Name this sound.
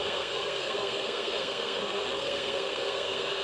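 blender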